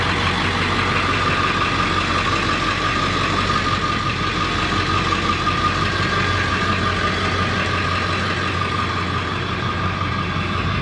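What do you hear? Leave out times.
The 7.3L V8 turbo diesel engine of a 2000 Ford F250 Super Duty idling steadily. The seller lists this engine as running rough.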